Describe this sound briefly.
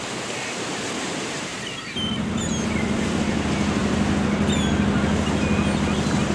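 Sea waves washing steadily, with many short bird chirps over them.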